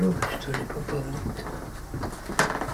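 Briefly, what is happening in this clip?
Low, indistinct talk and whispering, with scattered light clicks and knocks of objects being handled.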